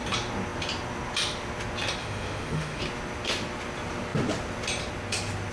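A dozen or so light, irregular metallic clicks and taps as the welding tip is worked off an oxyacetylene torch handle at the bench.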